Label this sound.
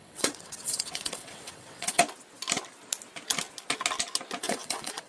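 plastic bricks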